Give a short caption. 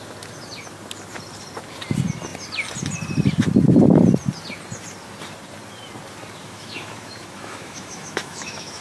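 Small birds chirping intermittently outdoors.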